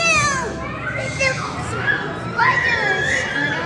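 Children's voices talking and calling out, high-pitched with rising and falling exclamations.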